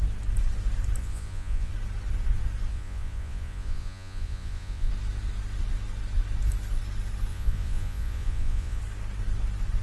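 A steady low hum with a deeper rumble beneath it, unchanging throughout.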